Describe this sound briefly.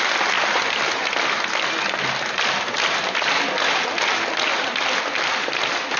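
A concert hall audience applauding steadily, many hands clapping at once.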